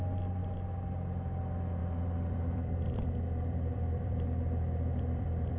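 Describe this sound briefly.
Honda GL1800 Goldwing's flat-six engine running under way on the road, heard from the rider's helmet. It holds a steady note for most of the time.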